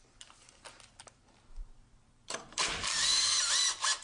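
A few light clicks of a tool on metal, then a small power driver runs for about a second and a half, its pitch wavering, as it spins out the 5 mm Allen bolt holding the fuel inlet mount on the throttle body.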